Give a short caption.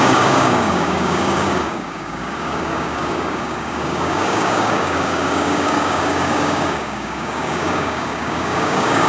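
Land Rover Discovery's engine running low and steady.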